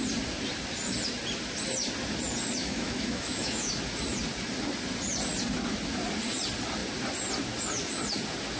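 Small birds chirping over and over, short high calls that slide downward, about two to three a second, over a faint steady low background noise.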